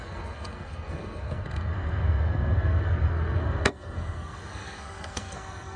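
A door or lid on a 1980 Mercedes 300SD shutting with a single sharp slam about four seconds in, after a low rumble of movement builds up.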